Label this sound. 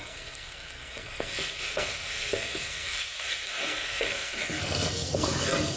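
frying oil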